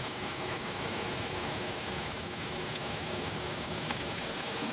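Chopped vegetables sizzling in a perforated grill wok over a barbecue fire: a steady high hiss.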